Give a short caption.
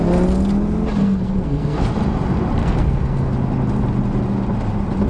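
Audi urS4's turbocharged 2.2-litre five-cylinder (AAN block, Garrett GT3071R turbo, 3-inch exhaust) under acceleration, heard from inside the cabin.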